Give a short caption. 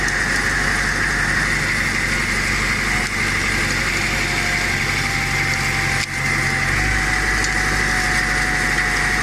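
IMT 560 tractor's diesel engine running steadily under load while pulling a disc harrow.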